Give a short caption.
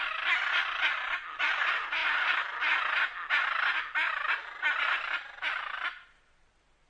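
Macaws squawking.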